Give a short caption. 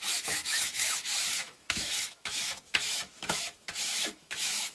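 Hand rubbing a diamond-painting canvas flat on a table.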